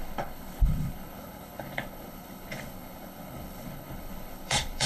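A dull thump about a second in as parts are moved on the bench, then two sharp clicks near the end from a ratcheting screwdriver turning out a hex screw of the airsoft rifle's stock bracket.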